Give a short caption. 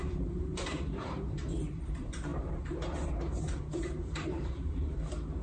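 Classroom room tone: scattered light clicks and taps over a steady low rumble while students work at their desks.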